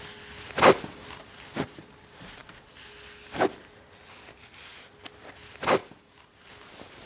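Quick rustling swishes of clothing being handled, five in all, over a faint steady hum.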